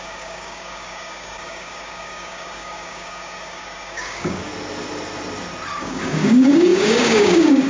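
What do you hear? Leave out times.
Grando 4060 automatic heat press: a steady low hum.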